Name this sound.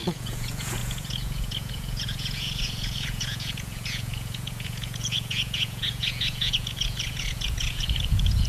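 bird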